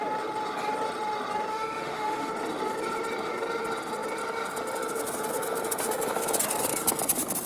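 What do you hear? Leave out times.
An engine running steadily with a constant whine.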